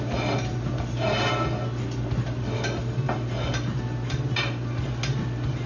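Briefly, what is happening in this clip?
A spoon clinking and scraping against a plate and a stainless steel pot as ingredients are pushed into boiling water.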